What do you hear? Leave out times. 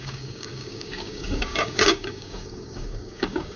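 Liquid sloshing and bubbling while soup is cooked.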